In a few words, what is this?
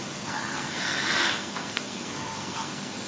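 breathing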